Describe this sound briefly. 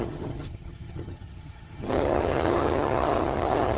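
Wind buffeting the microphone of a weather balloon's payload camera in flight: a loud, uneven rumble.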